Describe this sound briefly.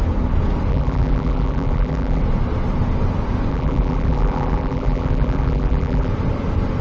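1965 Chevrolet Corvair on the move: its rear-mounted air-cooled flat-six engine running together with road and tyre noise as a steady, low rumble that holds even throughout.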